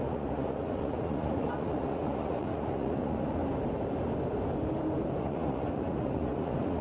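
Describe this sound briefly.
Loud, steady rumble of a freight train's autorack cars rolling past: steel wheels running on the rails.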